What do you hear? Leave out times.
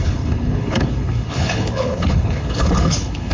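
Vehicle on the move: a steady low road rumble, broken by several sharp knocks and clicks.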